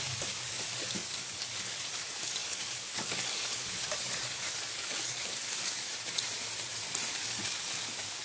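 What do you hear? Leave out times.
Steady rain falling on a leafy forest canopy, with many separate drops ticking close by throughout.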